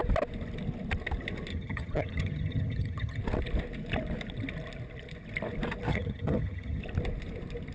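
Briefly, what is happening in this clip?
Muffled underwater sound through a GoPro dive housing: water sloshing and gurgling around the camera, with scattered sharp clicks and knocks.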